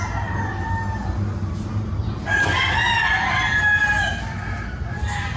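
Roosters crowing: a fainter crow at the start and a louder, longer crow about two seconds in, over a steady low hum.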